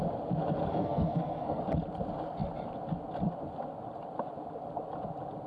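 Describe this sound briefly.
Rushing whitewater of a rapid, heard from a canoe running through it.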